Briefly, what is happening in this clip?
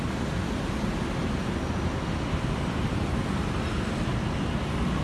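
Road traffic.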